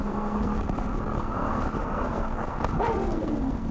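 Liquid-cooled 1500cc carbureted flat-six of a 1999 Honda Valkyrie F6C running at a steady cruise, a smooth, even engine note under rushing wind noise.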